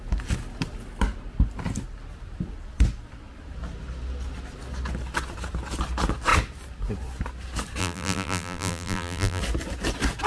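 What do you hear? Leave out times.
A knife cutting and scraping through a black rockfish on a plastic cutting board: scattered knocks and clicks of the blade on the board.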